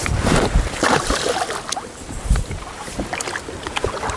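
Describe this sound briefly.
Irregular light splashes and knocks of water as plastic duck decoys are set out from a small inflatable boat and an oar dips beside it.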